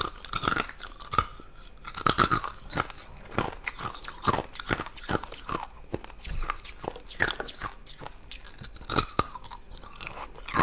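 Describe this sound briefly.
Hard ice cubes being bitten and chewed close to a clip-on microphone: a dense, unbroken stream of sharp crunches and cracks.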